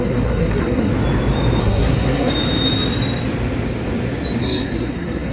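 SEPTA Silverliner IV electric commuter railcars rolling past close by, a steady rumble of wheels on rail. Thin, high wheel squeals come in about a second in, last a couple of seconds, and return briefly near the end.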